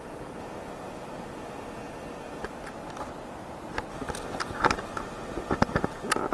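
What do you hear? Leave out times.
Handling noise from a camera rig being moved and re-aimed: scattered clicks and knocks over a steady background hiss.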